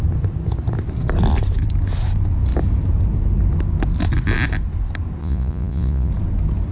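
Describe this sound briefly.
Inside the cabin of a Volvo V60 T6 with the 2.0-litre four-cylinder VEA engine, driving slowly at low revs: a steady low engine and road rumble. A few short clicks and knocks sound over it.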